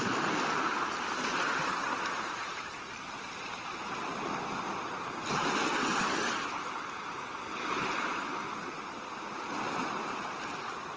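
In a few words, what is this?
waves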